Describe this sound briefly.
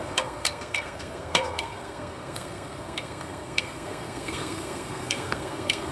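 Two metal spatulas scraping and clinking against a large metal wok as greens and sliced meat are stir-fried, with a steady sizzle underneath.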